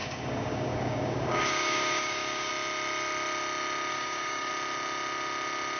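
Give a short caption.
Automatic flap-wheel wood sanding machine at work. First come mechanical clicks and knocks over a running noise.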